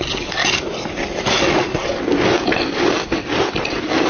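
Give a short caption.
Close-miked crunching and biting of frozen matcha ice in the mouth: dense, irregular crunches throughout.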